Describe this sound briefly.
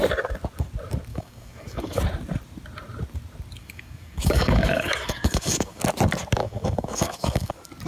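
Stihl MS 362 two-stroke chainsaw being started.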